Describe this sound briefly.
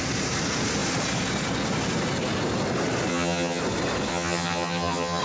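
Freight train approaching.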